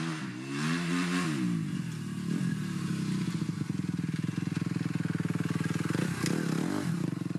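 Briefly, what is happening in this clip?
2012 Kawasaki KX250F single-cylinder four-stroke motocross bike with an FMF 4.1 exhaust, revved up and down over and over while spinning its rear wheel in snow.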